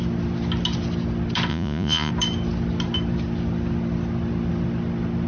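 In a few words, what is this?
bolts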